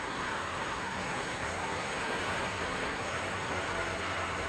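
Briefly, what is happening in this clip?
Orange-bellied flowerpecker calling.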